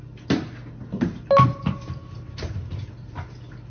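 A handful of light knocks and taps, irregularly spaced, over a steady low hum. The loudest knock, about one and a half seconds in, rings briefly with a clear tone.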